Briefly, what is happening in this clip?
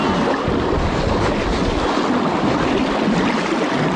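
Fast river current rushing steadily, with water churning and splashing close by.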